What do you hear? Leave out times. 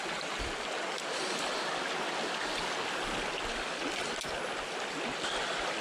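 Small, shallow creek running steadily over rocks and gravel.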